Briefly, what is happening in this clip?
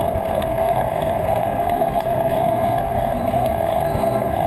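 Steady, muffled road and wind noise of a bicycle riding through city traffic, heard through a bike-mounted action camera.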